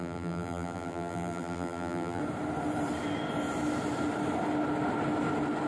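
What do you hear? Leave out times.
Electric metro train pulling into a station platform, its running rumble and a steady humming tone growing steadily louder as it approaches.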